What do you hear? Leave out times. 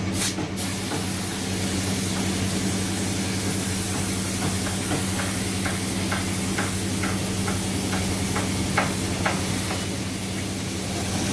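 Compressed-air spray gun hissing steadily as yellow paint is sprayed onto a tractor wheel, pausing briefly several times. A steady low hum runs underneath.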